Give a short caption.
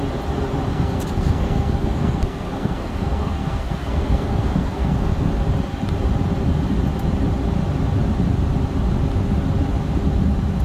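Cockpit noise of a Cessna Citation CJ4 taxiing: its twin Williams FJ44 turbofans hum steadily at idle over a low rumble.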